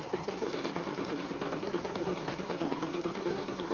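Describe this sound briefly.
CNY E900 home embroidery machine stitching a design, running again after a repair.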